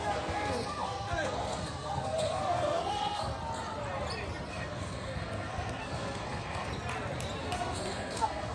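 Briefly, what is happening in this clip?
Many overlapping, indistinct voices of players and spectators calling out during a basketball game, with a basketball bouncing on the court floor.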